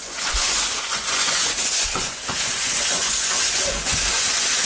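Protective wrapping rustling continuously as hands peel it off the plastic wheels of a toy shopping cart, with a few small knocks of the wheel.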